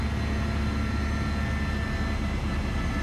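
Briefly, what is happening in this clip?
Helicopter in flight heard from inside the cabin: a loud, steady low drone of the engine and rotor, with a few thin steady whining tones above it.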